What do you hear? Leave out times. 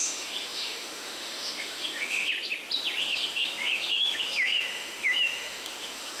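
Birds singing.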